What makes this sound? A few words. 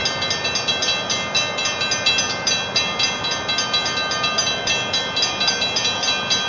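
crossing bell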